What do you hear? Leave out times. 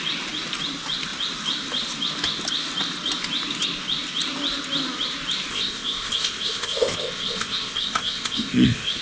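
An animal calling.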